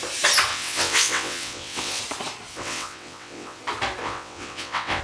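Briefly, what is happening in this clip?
Steam iron pressed and worked over a damp towel.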